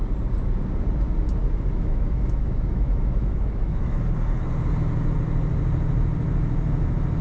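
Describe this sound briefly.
Semi truck's diesel engine running steadily at highway speed with road noise, heard from inside the cab.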